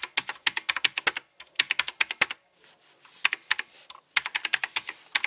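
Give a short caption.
Logitech G Pro X mechanical keyboard with clicky blue switches being typed on.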